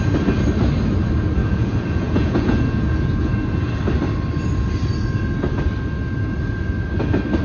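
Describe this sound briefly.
Double-stack container freight train rolling past at steady speed: a continuous rumble of steel wheels on rail with occasional clicks, over a thin steady high ringing from the wheels.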